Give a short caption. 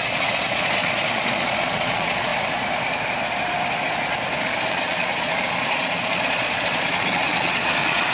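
Class 47 diesel locomotive's Sulzer twelve-cylinder engine working hard as it pulls a loaded passenger train away from a stand, with wheels rumbling over the rails.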